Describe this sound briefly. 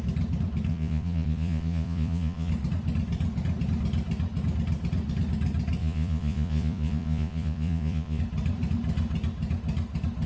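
1988 Yamaha Virago 1100's air-cooled V-twin idling at operating temperature as a steady low rumble, while its twin carburettors are being balanced.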